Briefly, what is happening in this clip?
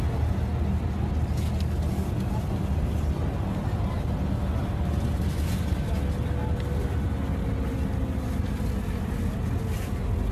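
Inside a LiAZ 5292.22-01 city bus under way: its MAN E0836 LOH01 six-cylinder compressed-natural-gas engine running steadily with road and tyre noise.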